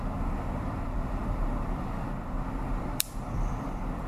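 Steady low background rumble, with a single sharp click about three seconds in.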